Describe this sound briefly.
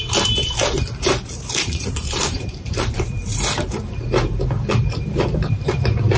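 Close-miked eating sounds: wet smacking, sucking and chewing as meat is pulled off boiled goat-head bones and raw green stalks are bitten.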